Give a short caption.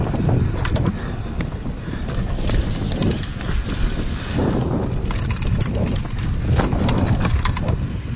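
Mountain bike ridden fast down a dirt forest trail: wind buffeting the microphone over the rumble of knobby tyres on the dirt and rattling of the bike over bumps. It grows louder and quieter in stretches.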